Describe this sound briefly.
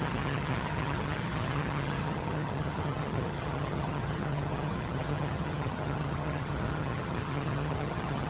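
Steady outdoor noise heard while riding an electric mountain bike.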